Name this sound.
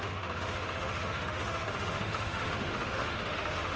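tractor engine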